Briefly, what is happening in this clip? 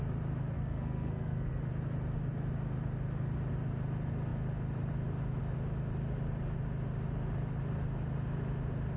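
BMW F900XR's 895 cc parallel-twin engine running steadily under way, with wind noise over the camera microphones.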